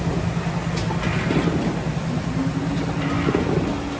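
K-cup packaging line running: conveyor and rotating timing screw giving a steady mechanical hum and rush, with a light click about a second in. The hum steps up in pitch about halfway through.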